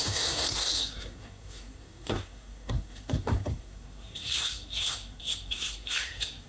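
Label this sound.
toothbrush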